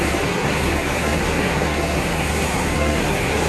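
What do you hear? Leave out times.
Steady low diesel hum of a standing passenger train idling.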